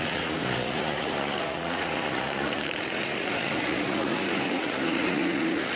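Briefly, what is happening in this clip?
Several supermoto motorcycle engines at a distance, revving up and falling back again and again, their sounds overlapping.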